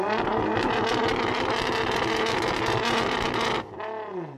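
Nissan GT-R R35's twin-turbo 3.8-litre V6, Litchfield-tuned to 800 hp and fitted with a Boost Logic exhaust, revved hard while the car stands still. It climbs right at the start, holds at high revs with rapid crackling for about three and a half seconds, then drops away in a falling sweep back toward idle near the end.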